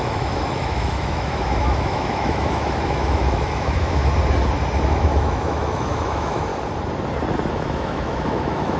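Inside a PESA Link diesel multiple unit pulling out of a station: the diesel engine and running gear make a steady rumble, and the low rumble swells about three and a half to five and a half seconds in.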